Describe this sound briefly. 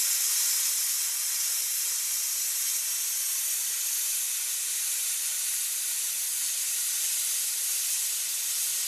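Plasma arc of a Thermal Dynamics Cutmaster 60i X gouging out a weld.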